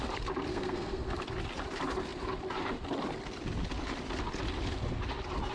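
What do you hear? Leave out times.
Mountain bike descending fast on a dry dirt trail: wind rushing over the chest-mounted camera's microphone, tyres rolling on dirt, and the bike rattling with frequent knocks over bumps. A steady mid-pitched whirr runs underneath for most of it.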